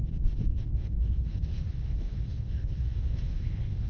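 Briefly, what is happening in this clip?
Outdoor rural ambience: a steady low rumble on the microphone, with faint bird chirps and a few scattered small clicks.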